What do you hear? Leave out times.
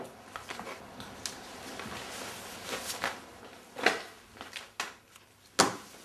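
A string of sharp clicks, knocks and paper rustles as small objects are handled.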